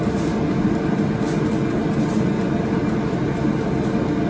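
Tower air fryer running: the steady whir of its fan with a low hum through it, the normal sound it makes while switched on and cooking.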